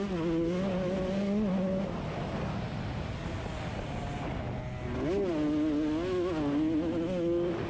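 125cc two-stroke motocross bike engine revving hard under throttle, held high for about two seconds, easing off for a few seconds, then climbing sharply again about four and a half seconds in, with the pitch rising and falling as the throttle is worked.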